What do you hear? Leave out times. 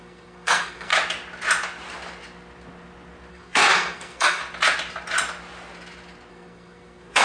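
Umarex DX17 spring-piston air pistol firing BBs.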